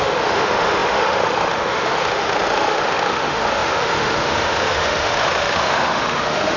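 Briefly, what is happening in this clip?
MBB Bo 105 helicopter with its rotor beating and its twin turboshaft engines running, as it comes down from a hover onto the ground.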